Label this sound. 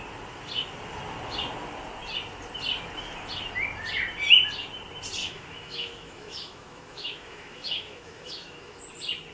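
blackbird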